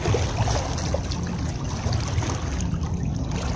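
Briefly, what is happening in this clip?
Small waves lapping and trickling against the rocks at the water's edge, a continuous soft splashing with faint ticks, over a steady low rumble.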